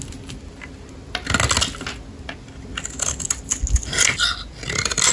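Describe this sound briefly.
A knife cutting dry soap: sharp cracks and crunches as the blade snaps through the brittle bars.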